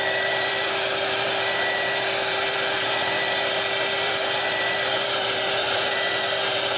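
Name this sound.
heat gun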